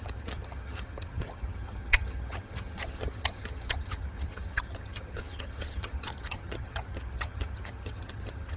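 Close-miked chewing of a mouthful of spicy steamed seafood: irregular wet clicks and small crunches from the mouth, several a second.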